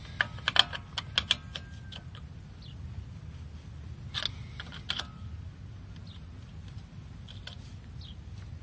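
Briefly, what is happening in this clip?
Light metal clicks and taps, a few ringing briefly, as a pry tool wedged in the rotor slot levers a Chevy Tahoe's front brake caliper to push its piston back.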